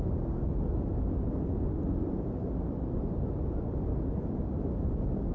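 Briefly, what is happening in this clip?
Steady low rumble of wind buffeting the nest-cam microphone.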